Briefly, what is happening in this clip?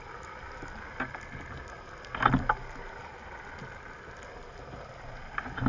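Underwater ambience picked up through a camera housing: a steady, wavering drone and hiss.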